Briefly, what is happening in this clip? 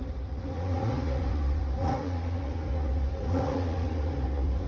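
2008 Chevrolet Impala SS's 5.3-litre LS4 V8 idling through its exhaust.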